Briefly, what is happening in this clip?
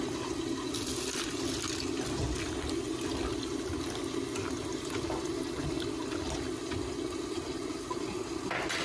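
Dry rotini pasta poured from two cardboard boxes into a pot of boiling water.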